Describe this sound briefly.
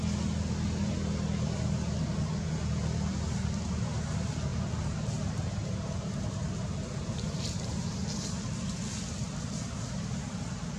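A motor vehicle's engine running steadily nearby, a low even hum.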